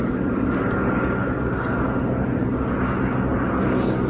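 Aircraft flying low overhead: a steady engine drone.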